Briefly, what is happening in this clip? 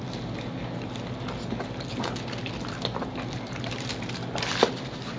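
Close-miked eating: quiet biting and chewing of Mexican street corn on the cob.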